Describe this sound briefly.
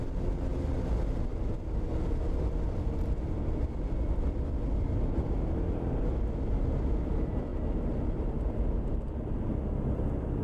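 Chinese GY6 scooter's single-cylinder four-stroke engine cruising at road speed, mixed with wind and road rush.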